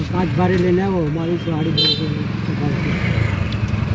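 A motorcycle engine runs under a man's talk, with a short high horn toot about halfway through.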